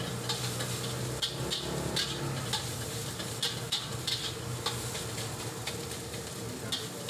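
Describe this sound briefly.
Fried rice stir-frying in a steel wok: a metal spatula scrapes and clanks against the wok in quick, irregular strokes over a steady sizzle.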